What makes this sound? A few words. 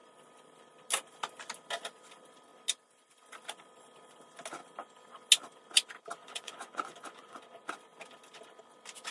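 kitchen items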